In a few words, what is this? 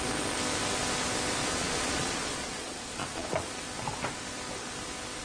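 static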